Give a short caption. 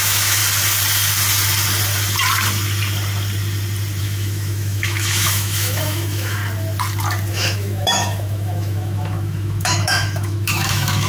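Water poured from a steel vessel into a hot steel kadai of oil-fried cashews, peanuts and vegetables.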